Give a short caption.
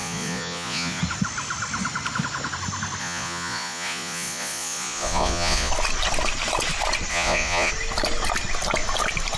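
Puppy eating from a bowl.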